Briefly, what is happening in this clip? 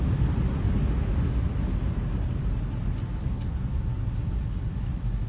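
Airliner cabin noise just after touchdown: a loud, steady rumble of the engines and of the wheels rolling on the runway, slowly getting quieter as the landing roll goes on.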